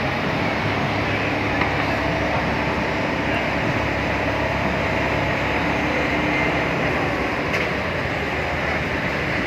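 Steady mechanical drone of a heavy-lift port gantry crane's machinery hoisting its spreader beam and slings, with a low hum that fades out and comes back.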